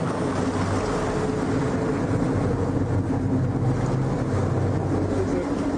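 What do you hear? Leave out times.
Boat engine droning steadily while cruising along a canal, with wind rushing and buffeting on the microphone.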